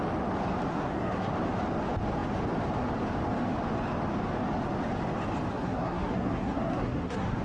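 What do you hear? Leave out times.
BR 'Peak' class diesel-electric locomotive pulling away, its Sulzer twelve-cylinder diesel engine running loud and steady.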